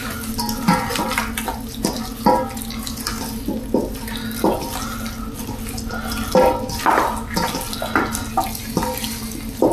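Hands kneading raw chicken legs coated in adjika in a basin: irregular wet squelches and slaps, several a second, over a steady low hum.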